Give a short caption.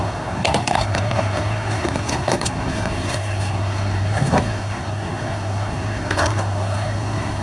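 Sparse light clicks and taps as a plastic funnel is lifted off a motorcycle fuel tank and the metal filler cap is fitted and screwed on, over a steady low hum.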